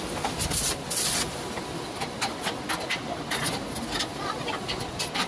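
Irregular light clinks and scrapes of steel tubing being handled and fitted into a welded steel frame, with a steady low workshop background.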